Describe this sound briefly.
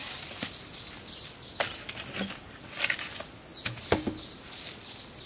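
A steady, high-pitched chorus of insects trilling without a break.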